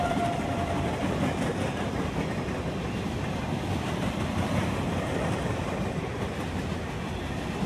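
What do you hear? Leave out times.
CN mixed freight train rolling past, its steel wheels rumbling and clattering over the rail joints as autorack and hopper cars go by, steady throughout.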